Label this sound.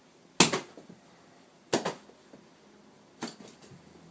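belt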